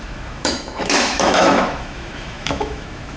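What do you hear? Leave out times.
Sharp metal clicks and clinks as a steel snap ring is worked into its groove in a 62TE transmission's input clutch drum and the snap ring pliers are put down, with two longer scraping clatters.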